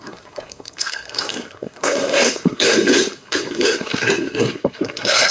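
A man making wordless vocal sounds in irregular bursts, louder from about one and a half seconds in. Near the end he drinks from a glass jar of iced water.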